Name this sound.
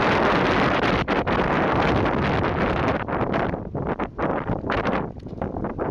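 wind noise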